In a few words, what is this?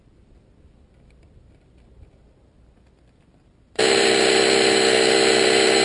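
drill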